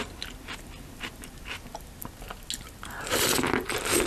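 Close-miked chewing with small wet mouth clicks. About three seconds in comes a louder, crunchier run of noise as teeth bite into a piece of corn on the cob.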